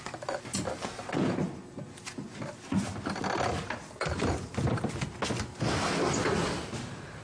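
Irregular knocks, scuffs and footsteps of people jostling and walking on a wooden floor, with a sliding lattice door opening.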